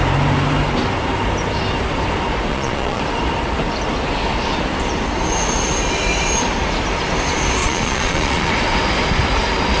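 Freight train's container wagons rolling slowly past as the train brakes to a stop at the platform, a steady rumble of steel wheels on rail. From about halfway through, thin high brake and wheel squeals come in on and off.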